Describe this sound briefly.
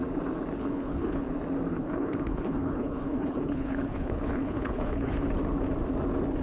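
Mountain bike rolling downhill on a dirt fire road.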